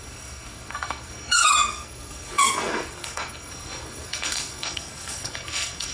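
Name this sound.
squeaky toy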